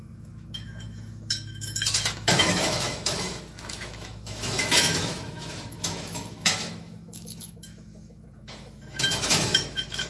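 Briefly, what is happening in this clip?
Steel cart parts clinking and rattling against each other and the steel mesh cart bed as the handle brackets and bolts are fitted, in irregular bursts of clatter over a steady low hum.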